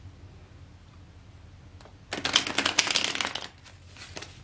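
A deck of tarot cards being shuffled: a rapid flutter of card edges lasting about a second and a half in the middle, followed by a single sharp tap near the end.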